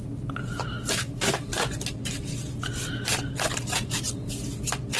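A deck of tarot cards being shuffled and handled by hand: a run of irregular crisp card clicks and flaps, getting busier about half a second in.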